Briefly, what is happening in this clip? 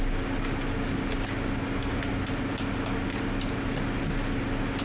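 Trading cards and plastic card holders being handled: scattered small clicks, taps and slides as cards are sorted and put into top loaders, over a steady low hum.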